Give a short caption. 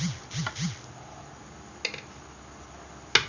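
A steel spoon scraping against an opened tin of condensed milk.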